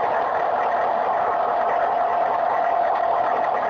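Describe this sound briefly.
Humvee's engine running steadily at low speed as the vehicle creeps along a trailer's metal loading ramps: an even hum with no breaks.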